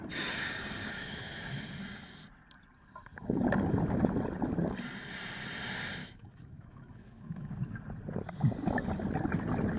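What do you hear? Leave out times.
Scuba diver breathing through a regulator underwater.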